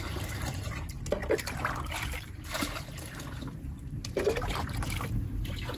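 Liquid being scooped with a plastic cup from a large pan and poured into a bucket in several separate pours, splashing and trickling. This is the water being drawn off cassava starch (polvilho) that has settled to the bottom of the pan.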